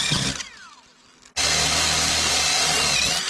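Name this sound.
impact driver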